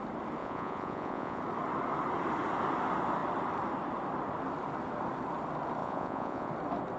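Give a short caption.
Dassault Falcon 20DC jet flying past.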